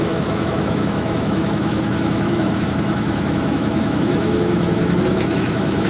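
Self-loader truck's engine running steadily, with a tone that slowly rises and falls a little in pitch.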